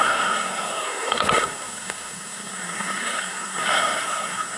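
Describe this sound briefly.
Pocket bike's small two-stroke engine revving up and dropping back again and again as it is ridden through corners.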